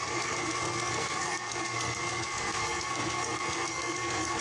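KitchenAid stand mixer's motor running steadily with its dough hook kneading a soft yeast dough in a glass bowl: a constant, even motor hum.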